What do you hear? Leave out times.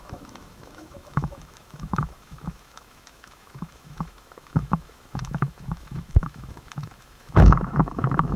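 Muffled underwater sound picked up through a camera's waterproof housing during a dive: scattered sharp knocks and clicks.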